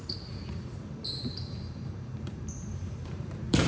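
Sneakers squeaking on a gym floor, several short high squeaks, over the low rumble of a large hall. Near the end comes one loud smack of the volleyball.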